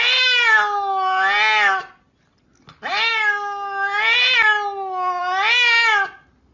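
A cat meowing in two long, drawn-out calls about a second apart, the pitch rising and falling several times within each call.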